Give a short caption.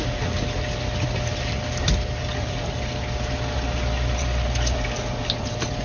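Scattered sharp clicks and knocks of a knife and tools working at a cutting board, over a steady low machine hum.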